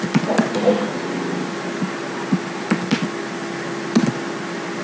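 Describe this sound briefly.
Computer keyboard keystrokes and mouse clicks: about seven short, sharp clicks in small groups, over a faint steady hum.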